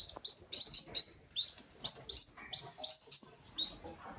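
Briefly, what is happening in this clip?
Gouldian finch fledglings begging.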